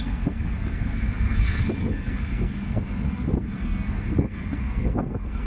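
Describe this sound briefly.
Ride noise from inside a moving road vehicle: a steady low rumble of engine and road, with irregular gusts of wind buffeting the microphone.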